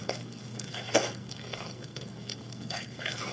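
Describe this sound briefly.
Metal fork stirring thick bannock dough in an enamel mug, with soft scraping and about four sharp clinks of the fork against the mug's rim and sides.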